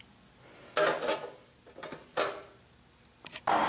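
A few light metallic knocks and rattles from a thin sheet-aluminium belt guard being handled, about a second in and again around two and a half seconds. Near the end a Rhodes 7-inch metal shaper starts sounding, running steadily with its mechanism clattering.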